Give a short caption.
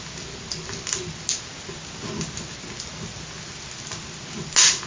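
Wood fire crackling: scattered small snaps and ticks over a faint, steady low rustle.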